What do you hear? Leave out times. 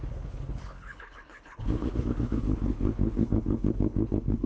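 Kawasaki ZX-10R inline-four engine running at low revs as the bike rolls slowly.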